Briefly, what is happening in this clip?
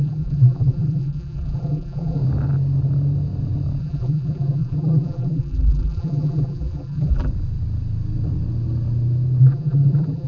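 Off-road side-by-side's engine running as it drives a dirt trail, its pitch rising and falling with the throttle, with occasional knocks.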